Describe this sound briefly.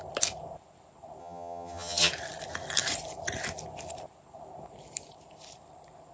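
A thin clear plastic capsule holding glitter slime crackles and clicks as fingers squeeze and pry it open.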